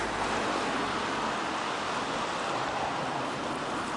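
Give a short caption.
Rushing floodwater with wind noise on the microphone, a steady noise that jumps in level at two abrupt cuts.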